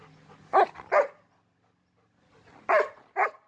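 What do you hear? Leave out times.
German shepherd barking.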